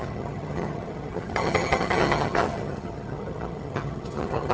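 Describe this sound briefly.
Tata Hitachi hydraulic excavator running steadily with a low diesel hum, its bucket clattering and scraping against broken quarry rock.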